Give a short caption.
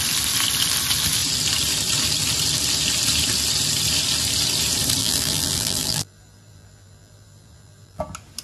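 Chicken thigh pieces frying in oil in a nonstick pan: a steady sizzle with a few light clicks.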